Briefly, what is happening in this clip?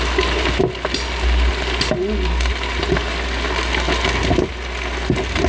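Squid sizzling steadily on an electric grill pan, with short clicks and taps of metal tongs against the pan as the pieces are turned.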